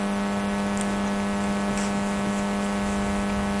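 A steady, unwavering hum at one low pitch with a stack of even overtones, which stops as speech resumes near the end.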